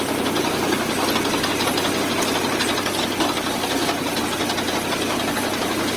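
Reaper binder cutting and binding wheat: its small engine runs steadily under load, with a rapid mechanical clatter from the cutting and binding mechanism.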